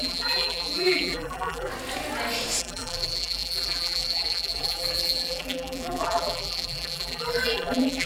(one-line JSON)
{"title": "Oslo, St Olavsgate, Reptilpark", "date": "2011-06-05 12:18:00", "description": "Norway, Oslo, reptiles, water, children, binaural", "latitude": "59.92", "longitude": "10.74", "timezone": "Europe/Oslo"}